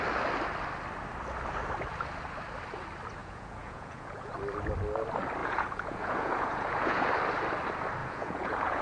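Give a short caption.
Small waves washing over a pebble shore, the stones rattling and clicking, with wind rumbling on the microphone.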